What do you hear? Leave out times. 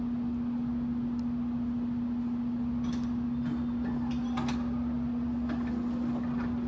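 Steady machinery hum at one low pitch.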